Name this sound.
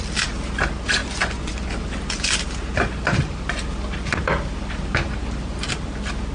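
frying pan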